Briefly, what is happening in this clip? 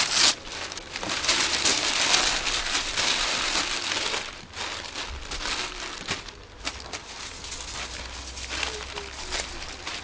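Baking paper and aluminium foil rustling and crinkling as they are folded and pressed around a large cut of raw lamb.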